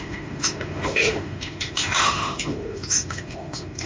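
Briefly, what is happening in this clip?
Washed sweet corn kernels being scooped with a metal ladle out of a karahi of water and tipped into an aluminium pressure cooker: short bursts of water splashing and dripping off the ladle, with a few sharp knocks.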